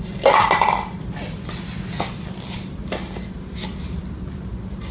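Light clicks and taps of styrofoam cups being set down and stacked on a hardwood floor, with a brief louder squeak-like sound about half a second in, over a low steady hum.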